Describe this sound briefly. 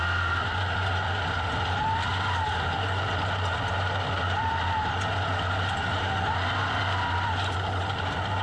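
Open-wheel dirt-track race car engine heard from the cockpit, running loud and hard in a pack of race cars. Its pitch rises and falls several times.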